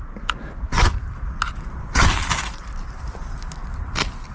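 Knife blade scraped hard down a ferrocerium fire-steel rod to throw sparks onto lichen and moss tinder: about four quick rasping strikes, the one a little past two seconds in the longest, with two close together near the end. The tinder is a little damp.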